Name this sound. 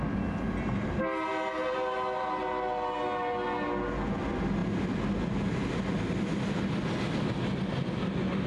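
freight train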